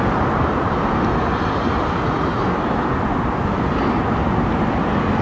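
Steady outdoor background noise, strongest in the low range, with no distinct events.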